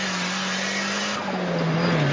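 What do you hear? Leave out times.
Nissan 240SX's turbocharged engine held at steady high revs through a drift, heard from inside the cabin, with tyres squealing and skidding.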